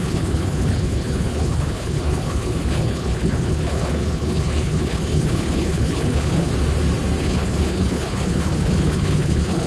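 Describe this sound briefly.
Steady rushing background noise.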